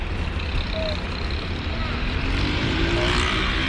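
Street traffic: a steady low rumble of vehicles, with one engine rising in pitch as it speeds up past in the second half.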